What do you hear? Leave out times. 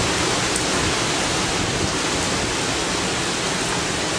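Heavy rain in a windy storm pouring onto tiled paving: a steady, even rushing hiss.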